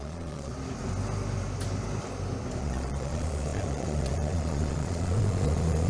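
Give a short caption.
Volvo B9TL bus's diesel engine heard from inside the lower deck, pulling hard.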